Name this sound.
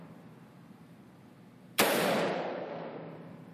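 rifle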